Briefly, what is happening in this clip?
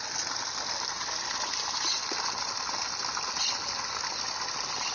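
Steady high-pitched outdoor hiss with a few faint, scattered clicks.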